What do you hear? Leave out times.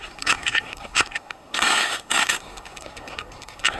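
A metal striker scraped again and again down a ferro rod set into a chunk of chaga fungus, throwing sparks into a hole in the chaga to try to catch an ember. The strikes are short, sharp rasps.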